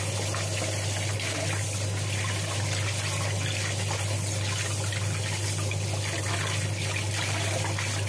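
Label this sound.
water tap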